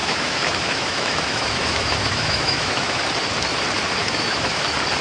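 Steady rain falling, mixed with the running water of a shallow rocky stream.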